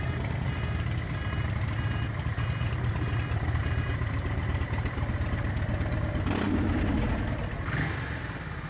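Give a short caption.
Motorcycle engines running in town traffic, with road and wind noise on a helmet-mounted microphone.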